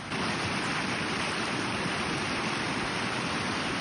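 Steady rush of a river's flowing current, stepping up suddenly in level about a third of a second in.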